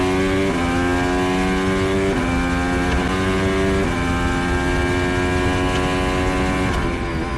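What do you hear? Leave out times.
Onboard sound of an Aston Martin AMR23 Formula 1 car's turbocharged V6 hybrid engine at full throttle.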